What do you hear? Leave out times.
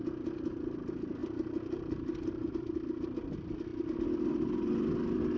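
KTM two-stroke dirt bike engine running under way on a rough dirt trail, its note rising and falling as the throttle is worked, with the bike clattering over the ground.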